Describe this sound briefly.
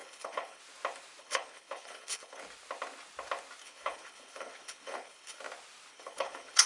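A screwdriver tightening the screw at the bottom of a motorcycle headlight rim.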